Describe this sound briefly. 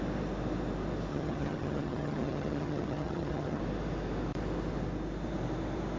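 Steady machinery drone of a large passenger ferry under way, heard from its open deck: a hum with several held tones over an even rushing noise.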